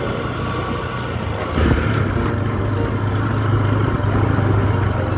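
Motorcycle engine running steadily while riding. About two seconds in, the sound changes abruptly to a louder, steadier engine hum.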